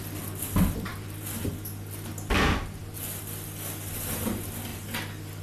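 Two sharp knocks, one about a second in and a louder one about two and a half seconds in, with a faint tap later, over a low steady hum.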